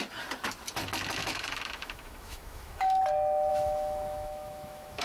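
Two-tone ding-dong doorbell chime, a high note then a lower one, fading out over about two seconds.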